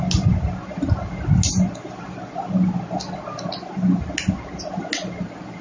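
Sharp, irregular clicks with soft handling rustle as a 9V battery snap connector is fitted onto the terminals of a 9V battery.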